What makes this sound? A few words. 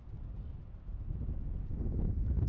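golf club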